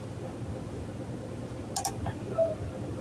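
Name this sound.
clicks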